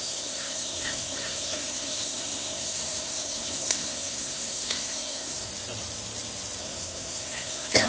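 Masala-coated fish shallow-frying in oil on a flat nonstick tava with a steady sizzle, while a flat spatula presses and shifts the fish. A short, louder scrape or knock comes near the end.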